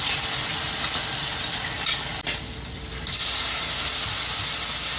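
Egg and bacon frying in a pan, sizzling, with a few sharp clicks of a fork against the glass jug as the egg is scraped in. About three seconds in the sizzle jumps to a louder, even hiss.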